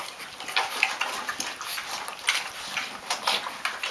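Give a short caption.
Five-week-old Rhodesian Ridgeback puppies eating together from one shared pan: a dense, irregular clatter of lapping, chewing and smacking.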